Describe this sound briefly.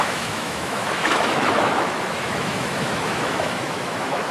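Waves washing in on a shore.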